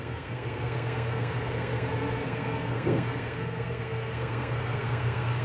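Electrak 1 duct cleaning vacuum collector running steadily at 15 amps on its variable frequency drive, a low drone with a rush of air drawn through the steel ductwork as the dampers are being closed. A brief sound stands out about two and a half seconds in.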